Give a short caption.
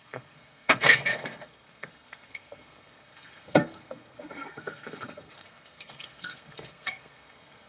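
Irregular knocks and clatter of kitchen utensils and tin cans being handled and packed.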